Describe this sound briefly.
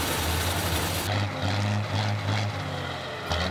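Mack NR logging truck's diesel engine running, driving its PTO winches.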